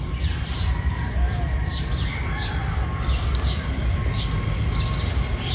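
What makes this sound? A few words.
bird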